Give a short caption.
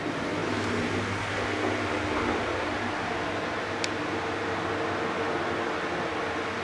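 Mitsubishi GRANDEE rope-traction passenger elevator.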